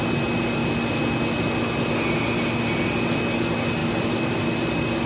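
CNC cutting machine's milling spindle routing a sheet: a steady whine with fixed high and low tones over an even, vacuum-like rush.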